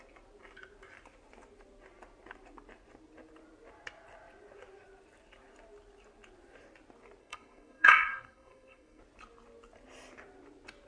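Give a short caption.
A person chewing and eating boiled golden apple snails.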